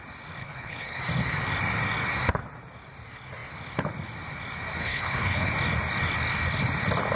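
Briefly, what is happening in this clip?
Fireworks shells bursting.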